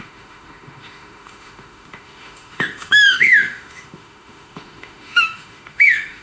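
Squeaker in a plush dog toy squeaking as two Jack Russell terriers bite it. Two squeaks come about two and a half seconds in and three more near the end, each a short high note falling in pitch.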